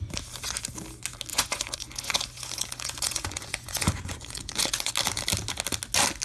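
Foil wrapper of a Topps trading-card pack being torn open by hand, crackling and crinkling, with the loudest tears near the end.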